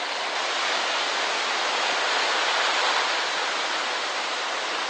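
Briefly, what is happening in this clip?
Ocean waves breaking and washing onto a beach: a steady surf wash.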